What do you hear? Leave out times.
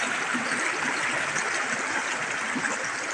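River rapids.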